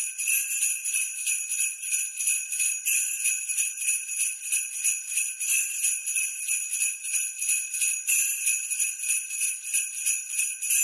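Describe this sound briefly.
Sleigh bells shaken in a quick steady rhythm.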